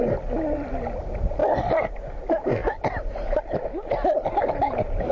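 River water sloshing and gurgling against a camera held right at the waterline, in quick, irregular splashes.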